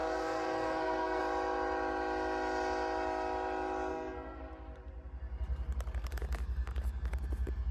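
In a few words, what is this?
train horn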